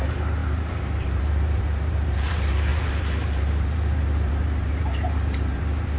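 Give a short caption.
Steady low machine hum.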